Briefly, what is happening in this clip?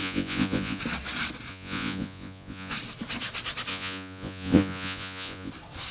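Soapy scouring sponge rubbed briskly over a Bestard leather mountaineering boot, a rapid scratchy back-and-forth rubbing, with one louder knock late on.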